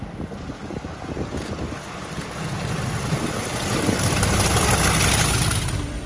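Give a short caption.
Class 50 diesel locomotive 50050 with a Class 66 coupled behind, working hard under power as it approaches and passes beneath.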